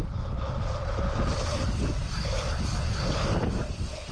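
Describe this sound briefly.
Wind rushing over the camera microphone and the tyres of a BMX bike rolling fast over a wet track surface, one steady loud roar.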